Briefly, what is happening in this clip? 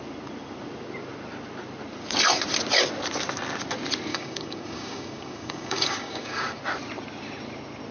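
Masking tape pulled off its roll and torn in a few short rasping strips.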